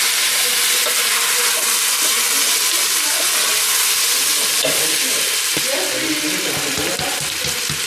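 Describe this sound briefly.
Onions, ginger, grated coriander and curry powder frying in oil in a stainless steel pot while being stirred with a wooden spoon: a steady high sizzle.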